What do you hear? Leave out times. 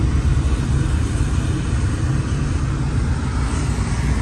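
Steady low rumble of a car driving, heard from inside the cabin: engine and road noise, with a fainter hiss above it.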